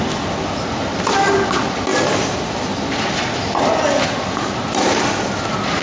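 Tennis ball struck with rackets in play: five sharp pops about a second apart, two of them louder than the rest, over a steady background hum.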